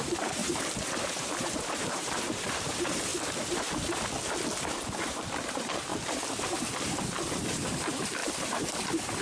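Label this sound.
horse hooves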